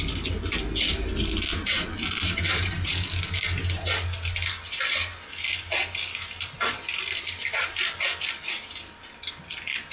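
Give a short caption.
Scissors snipping through paper in runs of small quick clicks, with paper rustling as it is handled. A low hum comes and goes underneath.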